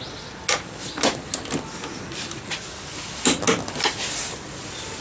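Sharp metallic clicks and knocks from a long socket wrench working the front axle nut of a Yamaha BW'S 125 scooter as it is tightened. The clicks come singly and irregularly, loudest about a second in and again in a quick group of three about three and a half seconds in.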